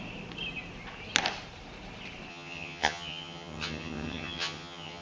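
Tomb Guards' metal-plated shoes striking the stone plaza as they march and halt: a few sharp, separate clicks a second or so apart.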